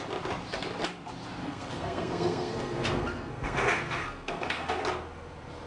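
1990 Mitsubishi elevator answering a ground-floor call: clicks and knocks as the doors slide shut, then from about five seconds in a quieter, steadier hum as the car sets off.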